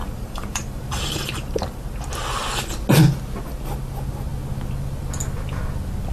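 Person drinking pickled radish brine straight from a plastic tub: soft swallowing with two short slurps about one and a half and two and a half seconds in, and one sharp knock just under three and a half seconds in, the loudest sound.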